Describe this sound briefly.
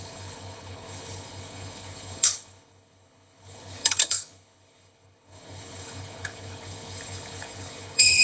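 APC Smart-UPS SURTD online UPS running with a low, pulsing hum that drops away and returns several times, with scattered sharp clicks.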